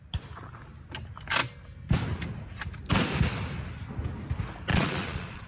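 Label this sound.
shotgun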